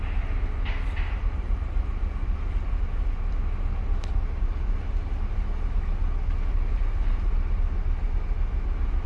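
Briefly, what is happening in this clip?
Steady low rumble of a harbour tugboat's diesel engines as the tug pushes against a container ship's hull.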